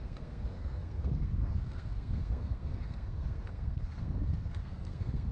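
Wind buffeting a body-worn camera's microphone, a gusty low rumble, with faint footsteps ticking on the pier deck.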